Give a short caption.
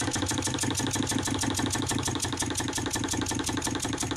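Model wobbler (oscillating-cylinder) engine opened up for top speed. It gives a few uneven bursts.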